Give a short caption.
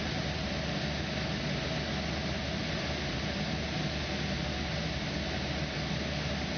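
Steady cockpit noise of an Allison 250 B17C turboprop and its propeller running at cruise power, with a steady low drone under an even rush of air.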